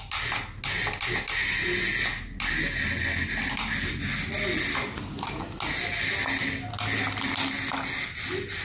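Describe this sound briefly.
Battery-powered toy mouse running over a stone countertop: its small motor whirs with a dense run of clicks and rattles, stopping briefly several times before starting again.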